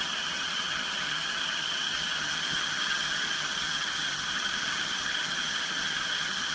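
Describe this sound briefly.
Waterfall cascades rushing steadily, with a few brief knocks.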